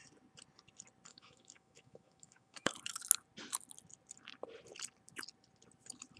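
Gum chewing close to the microphone: wet smacks and clicks of lips, tongue and gum at irregular intervals. The loudest cluster comes about three seconds in.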